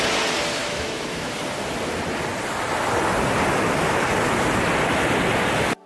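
Sea waves washing and breaking over a rocky shore: a steady rush of surf that cuts off suddenly near the end.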